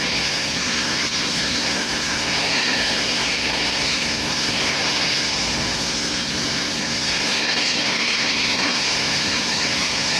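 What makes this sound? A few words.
cutting torch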